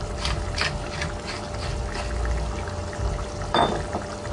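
Thick bolognese sauce bubbling in a frying pan on a gas hob, small pops every few tenths of a second. Two sharper clicks come near the end.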